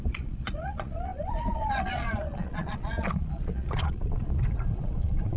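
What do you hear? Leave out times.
Sea water sloshing and splashing around a camera held at the surface: a steady low rumble with many sharp knocks and splashes.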